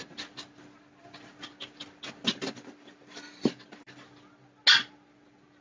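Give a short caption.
Dogs barking and yelping in short bursts.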